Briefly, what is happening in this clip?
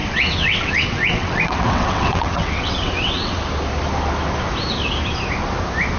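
Songbirds calling outdoors over a steady high-pitched buzz.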